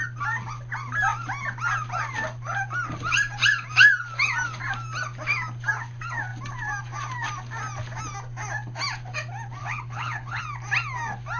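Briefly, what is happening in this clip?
A litter of three-week-old Australian Shepherd puppies crying and whimpering, many high-pitched cries overlapping at once.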